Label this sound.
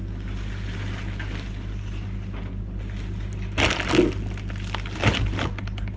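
plastic bag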